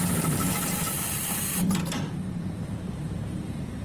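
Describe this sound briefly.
HighTex 71008 automatic pattern sewing machine running a programmed stitch cycle, sewing a box-and-X reinforcement pattern through thick harness webbing: a fast, even needle rhythm with a steady whine.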